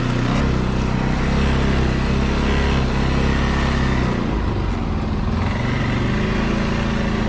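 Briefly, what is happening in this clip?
ATV engine running under way.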